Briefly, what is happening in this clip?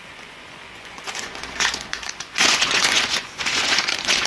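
Thin plastic MRE packaging bag crinkling and rustling as it is handled.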